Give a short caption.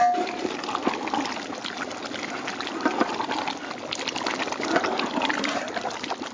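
A large pot of thick mutton curry bubbling steadily at a simmer.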